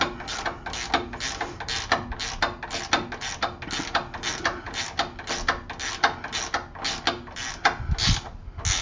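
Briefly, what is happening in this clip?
Ratchet wrench clicking as a bolt on a snowblower's handle is tightened.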